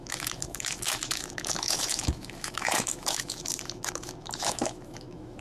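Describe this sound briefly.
Baseball cards being handled and slid against each other.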